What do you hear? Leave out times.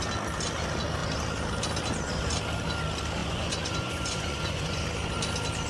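A DIY mini tractor's small motor running steadily with a low hum and a faint high whine, with light clicks scattered throughout.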